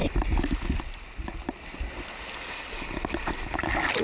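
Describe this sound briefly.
Rushing water and a rider sliding down a water slide, with many irregular knocks and thuds as the body and handheld camera bump along the slide.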